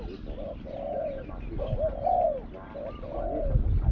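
Spotted dove cooing: a string of rounded, arching coos about every half second to a second, some with a short rolling trill.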